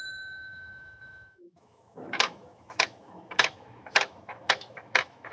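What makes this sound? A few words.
bicycle bell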